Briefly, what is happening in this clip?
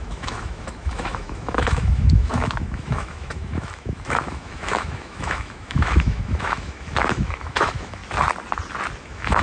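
Footsteps crunching on a dirt and gravel path at a steady walking pace, with several low rumbles in between.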